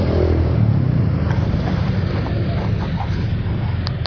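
Motorbike riding in slow, dense traffic: its engine running steadily under wind and road noise, with a brief rise in engine pitch at the start and two sharp clicks near the end.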